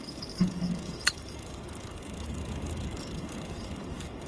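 Steady wind and sea noise, with a brief low hum and a single sharp click a little over a second in.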